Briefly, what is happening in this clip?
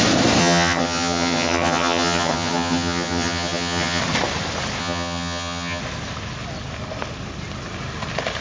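Cars and SUVs driving one after another through a shallow river ford, their tyres splashing and churning the water while their engines run.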